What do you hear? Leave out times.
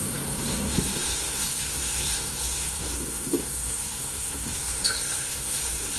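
Steady hiss of a garden hose spraying water.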